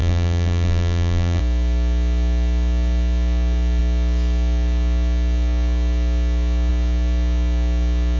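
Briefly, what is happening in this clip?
Steady electrical mains hum.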